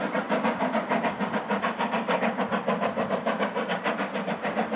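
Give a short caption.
Steam locomotive working hard as it hauls its train away: a steady, rapid beat of exhaust with steam hissing.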